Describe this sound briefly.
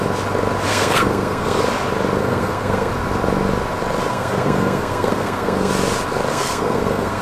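Black cat purring steadily and continuously while being stroked, with a few short rustles from the hand moving over its fur.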